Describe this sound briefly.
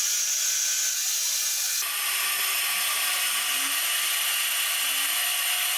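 Metal lathe running and turning a steel bar, a steady machine whine with cutting hiss.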